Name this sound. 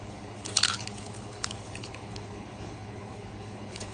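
plastic packaging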